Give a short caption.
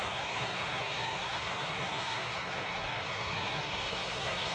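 Boeing 757's twin jet engines at taxi power as the airliner rolls past and turns toward the runway: a steady jet whine over a low rumble, its tones slowly rising and falling in pitch as the aircraft moves and turns.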